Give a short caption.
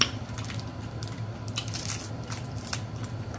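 Crab legs being cracked and pulled apart by hand: irregular sharp shell snaps and cracks.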